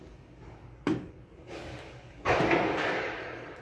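Knock, then scraping and rattling as electrical wires and a switch are handled and pushed into a wall box. A sharp knock comes about a second in; a louder scrape begins about two and a half seconds in and fades over a second.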